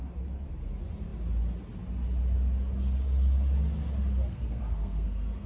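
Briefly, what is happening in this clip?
A motor vehicle passing on the street.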